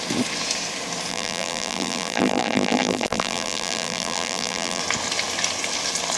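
Sausage, ham and carrot filling with ketchup sizzling steadily in an aluminium pot. A louder burst of noise, lasting about a second, comes about two seconds in and cuts off abruptly.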